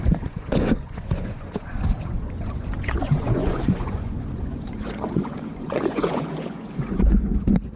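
Double-bladed paddle strokes from an inflatable kayak, the blades dipping and pulling through calm water with splashes and drips every second or two.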